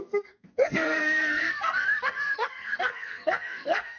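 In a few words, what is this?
laughter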